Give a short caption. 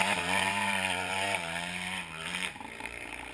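Off-road dirt bike engines heard from the following rider's own bike.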